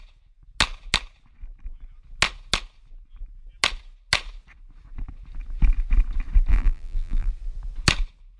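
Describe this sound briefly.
Pistol fired rapidly during a practical shooting stage, mostly in quick pairs of shots (double taps) with short gaps between groups. Noisy stretches come between some groups of shots.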